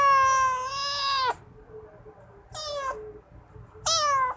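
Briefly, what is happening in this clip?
A cat meowing.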